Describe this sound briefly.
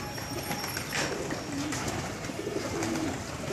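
Flock of domestic pigeons cooing.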